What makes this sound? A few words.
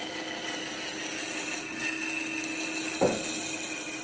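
band saw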